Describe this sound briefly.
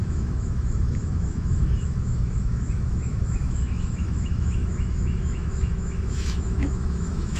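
An insect calling steadily outdoors.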